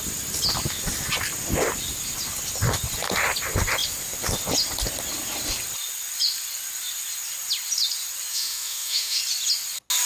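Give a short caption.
Amazon rainforest ambience: a steady high drone of insects with bird chirps.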